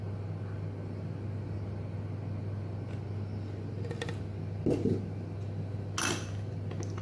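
Steady low hum under a few short knocks and clinks of kitchenware as a mixer jar and glass bowl are handled: a loud knock about five seconds in, then a bright clink and another click near the end.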